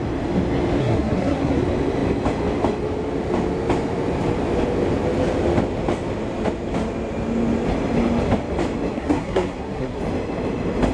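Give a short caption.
A JR West 113 series electric train departing and running past: its wheels clack repeatedly over the rail joints over a heavy rumble, with a hum that rises slowly in pitch as it gathers speed.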